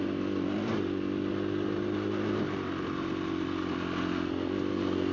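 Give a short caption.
Dirt bike engine running under way on a trail.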